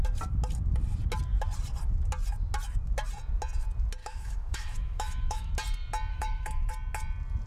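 Metal spoon scraping and tapping inside a metal bowl while mashing smoked perch fillet. From about two and a half seconds in, the bowl rings with each tap, a quick run of clinks about four a second, over a steady low rumble.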